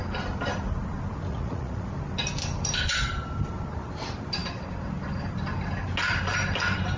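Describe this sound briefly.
Steel bolts and washers clinking against a steel yoke frame as they are fitted by hand.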